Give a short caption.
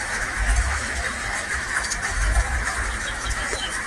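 Light rain pattering steadily, with wind gusting against the microphone and a few faint bird calls.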